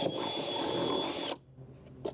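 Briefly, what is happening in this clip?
Milwaukee cordless drill boring a hole through a plastic door panel.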